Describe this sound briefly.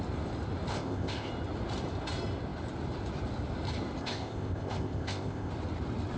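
Freight train of open gondola wagons rolling past: a steady low rumble with many irregular clicks and knocks from the wheels on the track.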